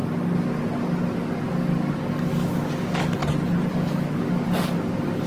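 Steady low machinery hum, like a building's ventilation or refrigeration plant, with a few faint clicks from movement about halfway through.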